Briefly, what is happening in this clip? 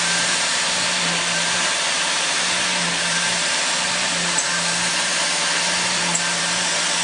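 Tormach PCNC 770 CNC mill spindle running steadily while an end mill takes light finishing passes around an aluminium part, under a constant hiss of air from a mist-coolant nozzle. A steady hum sits under the hiss.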